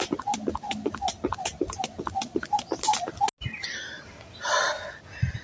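Skipping rope being jumped: the rope and feet strike the dirt in a steady rhythm, about three faint slaps a second, which stop abruptly about three and a half seconds in. Then only faint rustling and a single low thump.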